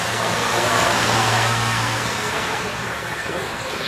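A low, steady machine hum with a clear low pitch. It swells about half a second in and eases off after about two and a half seconds.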